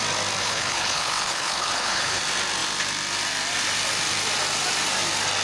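Straight knife cutting machine running steadily: its electric motor drives the vertical reciprocating blade as it cuts through a thick stack of fabric layers, with a constant hum.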